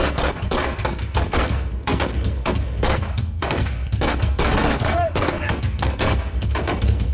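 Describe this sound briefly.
A shootout.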